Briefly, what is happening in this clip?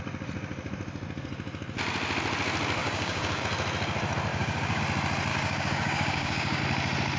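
Saifing 12-horsepower single-cylinder diesel engine of a two-wheel power tiller running steadily while ploughing wet paddy land, labouring under a heavy load.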